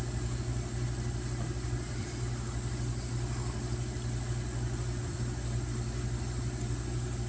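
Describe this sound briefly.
Steady low hum with a faint hiss from a television playing a silent stretch of VHS tape.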